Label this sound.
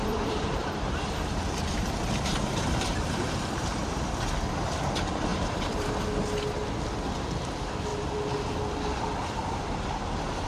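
tram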